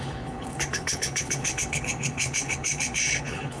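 Old Bay seasoning container shaken over watermelon slices: a faint, quick rattle of short clicks, several a second, starting about a second in and running until just before the end.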